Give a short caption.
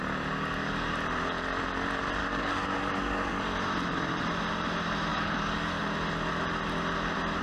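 Motorcycle engine running under way, its revs rising and falling.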